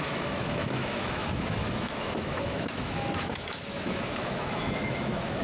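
Aluminium stage legs clinking and knocking against metal as they are set down and pushed into the stage deck's leg holders: a handful of sharp metallic clicks, a quick cluster of them about halfway through, over a steady background noise.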